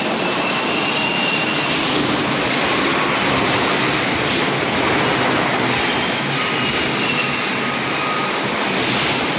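Automatic 3D panel wire mesh welding machine running: a loud, steady, dense mechanical rattle, with a few faint thin squeals here and there.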